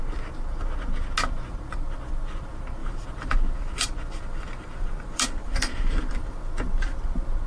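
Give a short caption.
Plastic clasps of the PinePhone keyboard case clicking loose one by one as a plastic opening pick and fingers pry along the seam, with scraping and handling noise between the irregular sharp clicks.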